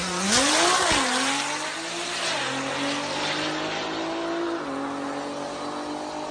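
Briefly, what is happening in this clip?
Nissan GT-R's twin-turbocharged V6 idling.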